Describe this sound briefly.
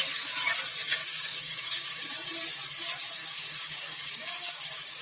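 Chopped onion frying in hot mustard oil in a kadai, sizzling steadily, with a spatula stirring and knocking against the pan a few times.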